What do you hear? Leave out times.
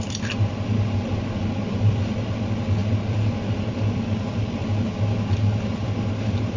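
Steady low hum of a running electric oven's fan.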